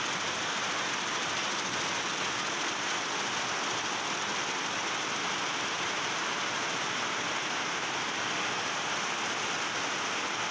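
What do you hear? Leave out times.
Multi-head computerized embroidery machine running, its row of needle heads stitching together in a steady, unbroken mechanical noise.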